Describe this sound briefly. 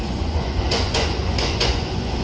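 JR Musashino Line 209-500 series electric train running along the platform: a deep, continuous rumble with repeated wheel clacks over the rail joints.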